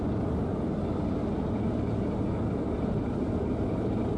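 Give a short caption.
Heavy diesel engine running steadily, a low drone with a constant hum.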